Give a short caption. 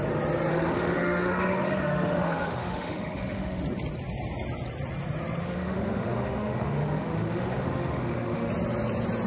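M113 armoured personnel carrier's Detroit Diesel two-stroke V6 engine running under way, its pitch rising and falling slowly with engine speed.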